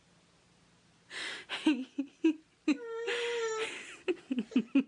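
A toddler's voice: a breathy sound after about a second, a long high-pitched 'aah' near the middle, then a quick run of short sounds like giggling near the end.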